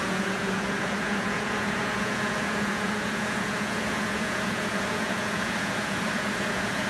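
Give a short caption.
The Jet precooler's two large electric fans, driven by a variable frequency drive, speeding up from half speed (30 Hz) to full speed (60 Hz).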